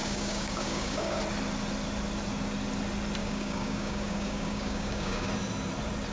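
An engine idling steadily, giving a constant low hum with an even drone.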